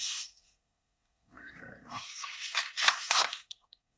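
Paper booklets and leaflets rustling as they are handled and leafed through, in irregular bursts in the second half.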